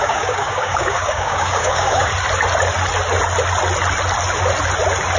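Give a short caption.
Shallow creek flowing over stones: a steady rush of running water.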